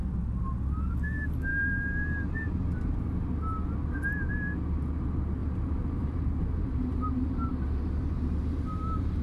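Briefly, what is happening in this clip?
Steady low rumble of engine and road noise inside a moving car's cabin.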